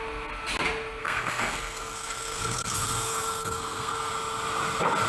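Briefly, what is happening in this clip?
Pallet nailing line machinery running: a steady motor hum with a constant whine, broken by a few sharp mechanical clicks and knocks.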